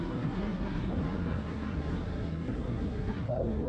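Motorcycle running on the road, with wind buffeting the microphone over a steady low engine hum. Near the end, a warbling tone rises and falls several times, about twice a second.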